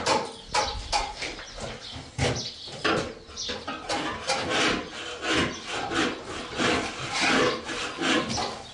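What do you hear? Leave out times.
Hand trowels scraping and spreading wet plaster on walls, in a run of rough, uneven strokes.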